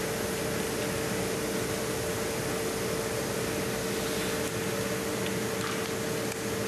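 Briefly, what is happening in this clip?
Steady mechanical whir with a constant mid-pitched hum from the running laser-cutting rig's cooling and air equipment while the laser cuts through cardboard.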